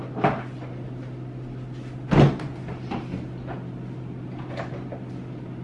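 A knock, then a refrigerator door pulled open with a heavy thump, followed by light clicks and knocks of containers being moved on the fridge shelves, over a steady low hum.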